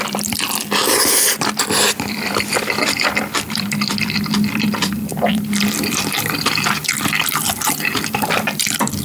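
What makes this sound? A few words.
eating noodles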